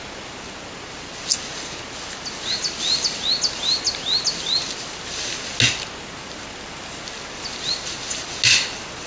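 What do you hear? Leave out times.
Axe chopping into a standing tree trunk with upswing strokes into the felling cut.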